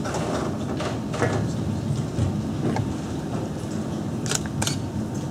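Steady low hum of a school auditorium, with a few scattered short knocks and rustles from performers moving on stage, including a quick pair of clicks past the middle.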